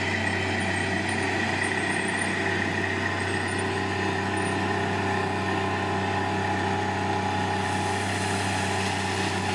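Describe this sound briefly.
Engine of a compact tracked mini loader running steadily as the machine drives up with a loaded bucket of gravel.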